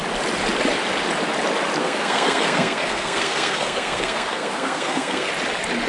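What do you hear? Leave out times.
Sea waves washing against a rocky shore, a steady rush.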